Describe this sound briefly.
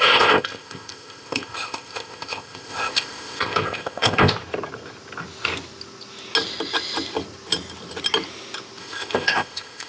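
Hand drilling a brass jet used as an oil restrictor in an engine block: irregular metallic clicks, knocks and short scraping spells from the drill and bit, over a faint steady hum.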